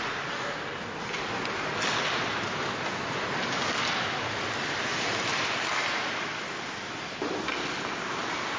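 Ice hockey play: skate blades scraping the ice in repeated swells, with a few sharp clacks of sticks and puck.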